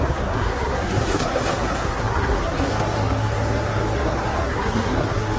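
Steady rushing of a small stream's flowing water, even throughout.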